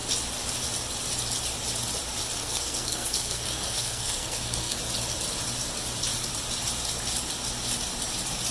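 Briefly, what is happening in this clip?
Steady rain falling on wet pavement: an even hiss full of tiny drop ticks, with a low steady hum underneath.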